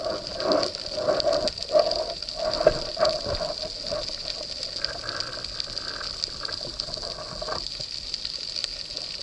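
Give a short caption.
Steady underwater crackling hiss of the sea, picked up by an action camera in its waterproof housing.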